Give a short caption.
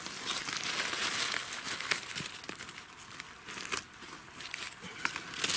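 Dry fallen leaves rustling and crackling irregularly as a hand works through the leaf litter, picking mushrooms.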